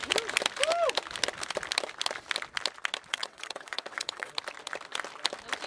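Audience applauding: many hands clapping unevenly, with a brief voice calling out about half a second in.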